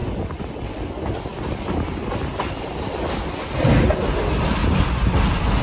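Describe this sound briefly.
Train running along the track, heard from a carriage window.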